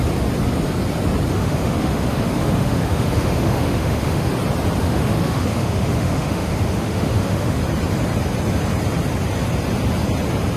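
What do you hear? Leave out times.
Floodwater of a swollen, muddy river rushing past in a loud, steady, unbroken torrent.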